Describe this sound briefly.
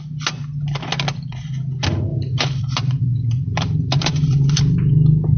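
Scattered sharp clicks and light scrapes of a Nikkor 18-55mm kit lens being fitted and twisted onto a Nikon D5100's bayonet mount.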